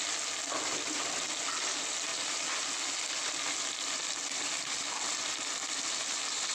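Chopped onion and tomato frying in coconut oil in a pan: a steady sizzle, with one light click about four seconds in.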